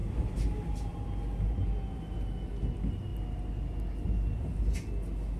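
Suburban electric train running, heard from inside the carriage: a steady low rumble with a faint whine that falls slowly in pitch, and a few light clicks and rattles.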